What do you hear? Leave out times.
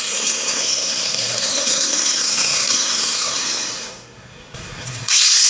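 Angle grinder fitted with a cup brush, scrubbing rust off a steel scissor blade.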